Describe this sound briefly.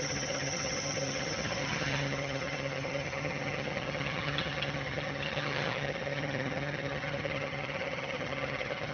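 Motorcycle engine running steadily as the bike is ridden along a road, with road and wind noise.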